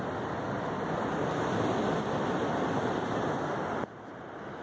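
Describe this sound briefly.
Surf washing over a rocky shore, mixed with wind on the microphone, as a steady loud rush.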